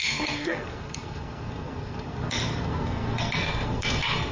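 Kitchen clatter of pans and utensils being handled: a sharp clink just after the start, then a run of knocks and scrapes in the second half.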